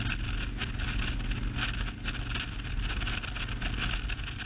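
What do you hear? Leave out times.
Motorcycle engine running steadily at cruising speed on the open road, with constant wind and road rush over it.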